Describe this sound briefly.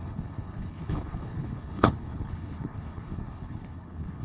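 Soft handling noise from hands sewing crocheted yarn pieces together with a metal tapestry needle, over a low, uneven rumble with a few faint small clicks.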